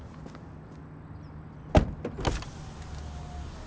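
A car door shutting with one sharp, loud thud about halfway through, followed by a short rustle of the seatbelt being pulled out.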